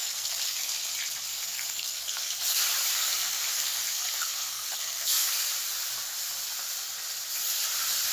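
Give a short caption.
Pieces of hilsa fish sizzling as they fry in hot oil in a wok.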